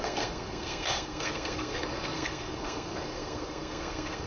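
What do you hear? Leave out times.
Kitchen room tone with a steady low hum, and the handling of a tea box and crockery at a counter.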